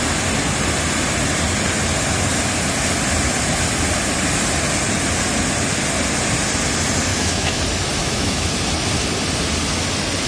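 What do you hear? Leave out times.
Small river waterfall pouring over rock ledges into a pool: a steady rush of falling, splashing water.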